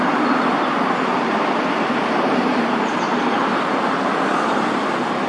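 Steady rushing outdoor background noise at an even level, with no distinct calls or knocks standing out.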